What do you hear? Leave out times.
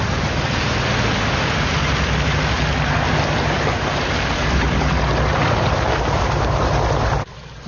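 4WD vehicle on the move.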